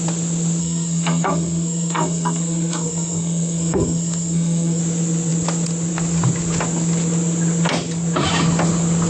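Insects buzzing steadily with a steady low hum underneath, broken by about five sharp knocks, the loudest about three and a half seconds in and about seven and a half seconds in.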